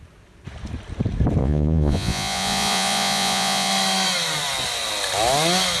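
Two-stroke chainsaw cutting a flat notch into a wooden fence post as a seat for a rail. After some uneven noise it settles into a steady high-pitched run about two seconds in, holds for about two seconds, then eases off, with a brief rise and fall in pitch near the end.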